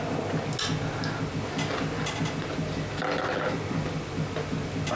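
A few light clicks and knocks, one sharp click about a second in, with faint handling noise.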